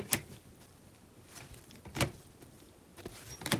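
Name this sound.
trading cards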